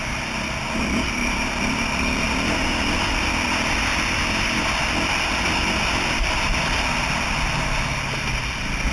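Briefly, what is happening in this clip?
2008 KTM 450 EXC's single-cylinder four-stroke engine running as the bike is ridden.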